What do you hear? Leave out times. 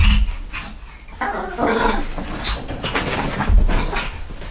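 Pet dogs playing with each other, making irregular growly vocal sounds, with a couple of dull thumps.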